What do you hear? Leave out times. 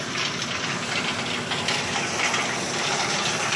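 Engine-driven maize sheller running steadily: a continuous engine drone under a dense, even noise, with no change in level.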